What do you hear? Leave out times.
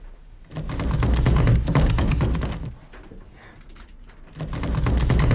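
Rapid, dense mechanical clicking in three swelling bursts.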